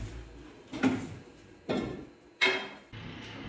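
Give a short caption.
Metal clunks from the shaft clamp of a paper-reel stand being worked by hand.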